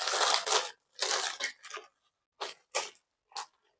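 E27 spotlight fitting being turned and handled in the hands: a string of short scraping rasps, the longest in the first second.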